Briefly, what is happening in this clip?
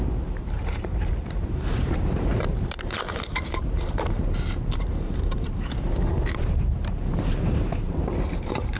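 Dry sticks and split firewood crunching, scraping and knocking as they are handled and laid into a stone hearth for a cooking fire.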